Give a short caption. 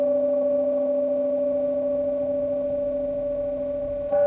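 Hand-held Paiste sound plate struck with a mallet, ringing with a clear, slowly fading tone made of several pitches.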